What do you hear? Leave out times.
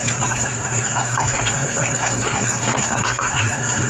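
Dumbo catfish feeding at the water surface in a tank.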